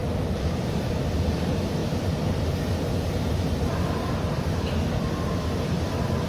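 Constant loud industrial noise of a hog slaughterhouse processing floor, an even rush with no distinct events.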